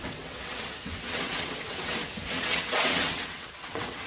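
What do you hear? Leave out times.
Plastic wrapping rustling and crinkling as it is pulled off an espresso machine.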